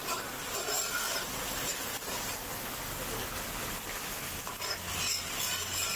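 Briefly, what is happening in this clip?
Thick curry sauce frying and sizzling in an aluminium pot, a steady hiss. A spoon stirs and scrapes against the pot.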